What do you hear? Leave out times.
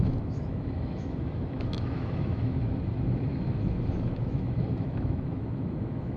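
Steady engine and road noise of a compact car, heard from inside the cabin while driving.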